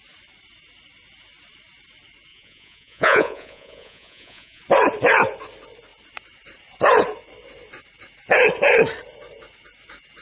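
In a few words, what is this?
dog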